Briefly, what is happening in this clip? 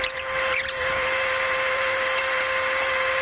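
Kubota compact tractor's diesel engine running hard while its backhoe digs at a stump.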